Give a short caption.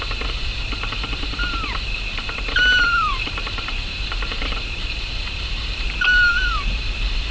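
Kittens mewing.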